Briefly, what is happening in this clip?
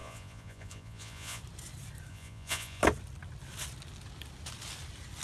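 Pieces of cut firewood knocking against each other as they are stacked into a log wood store.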